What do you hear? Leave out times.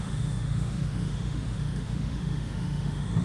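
A steady, low engine hum.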